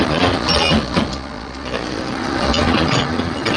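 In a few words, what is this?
hydraulic breaker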